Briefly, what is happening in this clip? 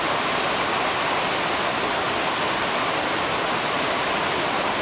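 Steady rushing of a mountain river in spate, an even, unbroken roar that does not change as the distant train passes.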